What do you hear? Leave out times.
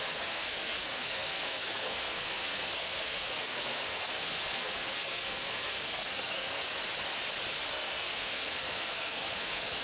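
Heavy rain falling steadily over a pond and the surrounding bush: a loud, even hiss with no let-up.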